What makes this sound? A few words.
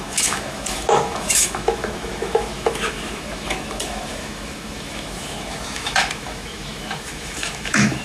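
glue gun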